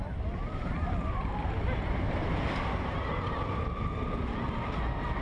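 Expedition Everest roller coaster heard from a seat on the moving train: wind rushing steadily over the microphone and the train rumbling along its track.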